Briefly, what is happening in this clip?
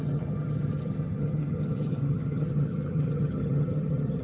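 A grill running with a steady, loud low rumble, with bursts of high hiss from seasoning being shaken out of a shaker bottle over the meat.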